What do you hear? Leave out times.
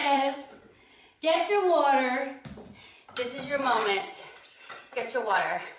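A woman's voice talking and calling out in bursts.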